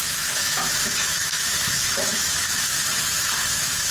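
Okra and onions sizzling gently in a non-stick kadhai while a spatula stirs through them, with a few separate scraping strokes against the pan.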